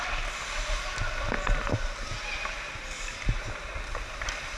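Ice hockey rink sounds during play: a steady hiss of skates gliding on the ice, broken by several short sharp knocks of sticks and skates on the ice, a few of them close together about one and a half seconds in.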